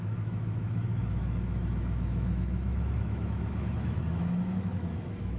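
Duramax 6.6-litre V8 turbodiesel running, heard from inside the cab, its note shifting and rising a little about four seconds in as it takes light throttle. Under slight acceleration this engine is said to have a tick, possibly just a noisy injector.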